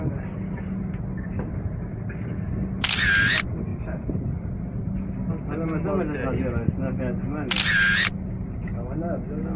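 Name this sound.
camera shutter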